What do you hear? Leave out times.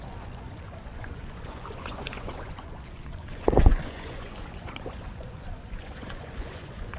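Sea washing against shore rocks, with wind on the microphone.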